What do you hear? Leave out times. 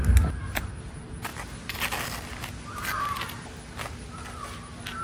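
A table knife scraping a spread across crisp grill-toasted burger buns, in short strokes.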